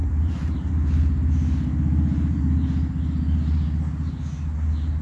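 Low rumble of an engine running out of view, steady with a fast, even pulse.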